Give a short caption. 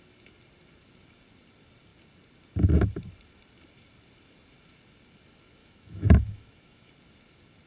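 Muffled thuds and knocks heard through an underwater camera housing, each a sudden hit with a brief low rumble after it.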